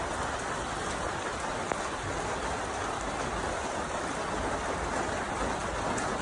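Steady rain falling on a wet, flooded street, an even hiss of rain, with one sharp click about two seconds in.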